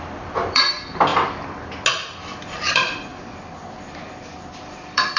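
Metal spoon clinking against a stainless steel pot and a plate while sauce is spooned out: four or five sharp, ringing clinks spaced irregularly, with softer scrapes between.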